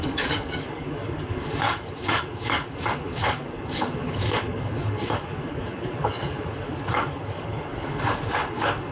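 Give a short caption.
Chef's knife chopping and mincing fresh ginger on a plastic cutting board: irregular sharp taps, sometimes in quick runs of several strokes.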